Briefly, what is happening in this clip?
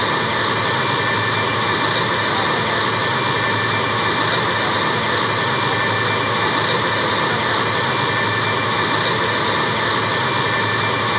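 Steady jet-like roar of fire from the burning derailed tank cars.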